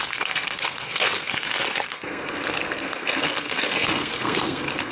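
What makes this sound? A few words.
seasoning packet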